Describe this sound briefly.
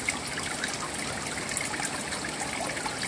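Running water trickling steadily, an even splashy hiss with small crackles all through.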